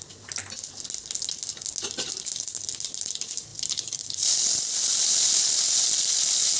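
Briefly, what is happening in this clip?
Mustard seeds, fenugreek and dried red chillies crackling in hot oil in a nonstick kadai.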